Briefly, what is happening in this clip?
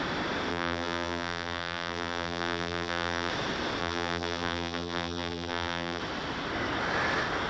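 Onboard audio from an FPV model plane in flight.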